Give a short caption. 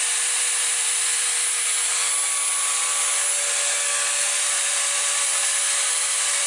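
Homelite electric chainsaw running continuously at one steady speed, an even, unchanging whine of motor and chain.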